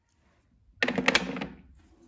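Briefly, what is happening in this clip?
Small knife blade shaving and scraping a dry white bar, in short gritty strokes that come in bursts with brief pauses.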